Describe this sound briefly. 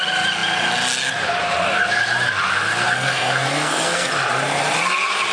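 Tuned Chevrolet Chevette engines revving hard, rising and falling, while the rear tyres squeal and screech without a break as the car slides and spins its wheels in a burnout.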